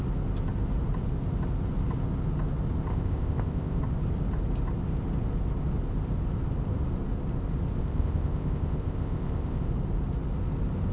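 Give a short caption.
Steady low engine drone and road noise inside a truck cab driving at highway speed.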